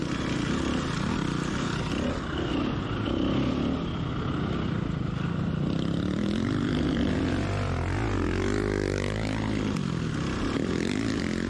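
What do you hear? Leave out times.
Off-road motorcycle engine running hard under the rider, its revs rising and falling over and over as the throttle is worked along a race course.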